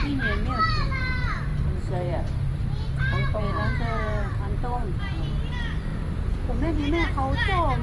空軍十九村, Hsinchu City - in the park
in the park, Childrens play area, Several elderly people are chatting, Binaural recordings, Sony PCM D100+ Soundman OKM II
19 September 2017, 17:53